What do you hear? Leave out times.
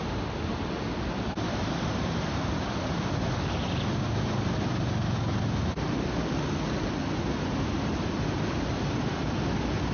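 Indus floodwater rushing through the gates of Sukkur Barrage: a loud, steady noise of turbulent water during a high-flood discharge.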